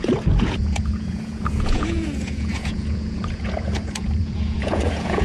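Steady low hum from the bass boat, with a few sharp clicks and taps as a fishing rod is picked up and a baitcasting reel is cast and worked.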